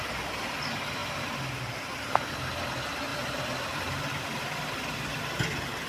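Diesel engine of a loaded tipper truck running steadily as it pulls away, with two short sharp knocks partway through.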